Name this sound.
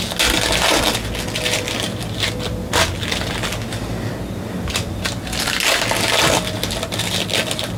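foil wrapper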